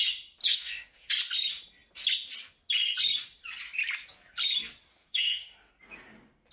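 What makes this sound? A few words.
budgerigar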